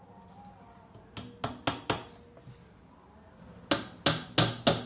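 Hammer driving nails through a plywood side panel into the box's wooden frame: four quick strikes about one and a half seconds in, then five more from about four seconds in.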